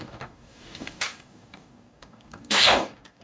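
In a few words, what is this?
air blow gun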